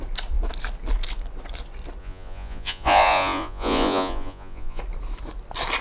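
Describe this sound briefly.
Close-up mouth sounds of chewing crunchy tripe (maodu): a rapid run of crisp crunches and wet chewing.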